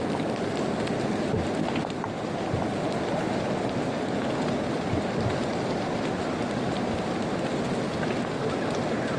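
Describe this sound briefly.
Wildfire burning through conifer forest: a steady crackling hiss with scattered sharper pops.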